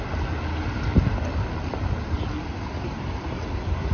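Street traffic on a wet road: cars passing with tyre hiss and a steady low rumble, with wind on the microphone.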